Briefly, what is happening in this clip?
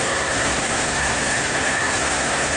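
Homemade band sawmill running steadily, its band blade sawing through a large old teak log, with a steady high whine over the machine noise.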